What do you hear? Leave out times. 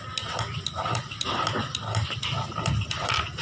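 A thin metal pin scratching and striking the surface of a small dark metal pot, which the owner takes for black copper, in quick even strokes.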